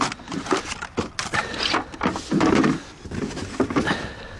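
Trash being handled: styrofoam sheets and cardboard shifted, and a wooden drawer organizer picked up. The handling makes a series of short knocks and rustles, with a louder bump about two and a half seconds in.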